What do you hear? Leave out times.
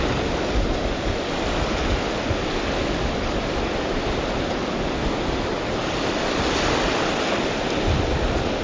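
Small waves breaking and washing up a sandy beach.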